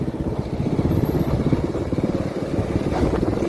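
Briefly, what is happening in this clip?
Wind buffeting the microphone on a moving motorbike, with the small engine running steadily underneath.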